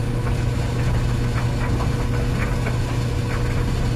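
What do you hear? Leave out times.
Commercial coin-op tumble dryer running: a steady low hum with a faint higher tone above it and scattered light ticks.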